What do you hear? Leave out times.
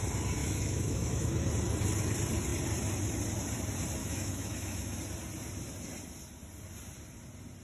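Freight train with diesel locomotives approaching and passing.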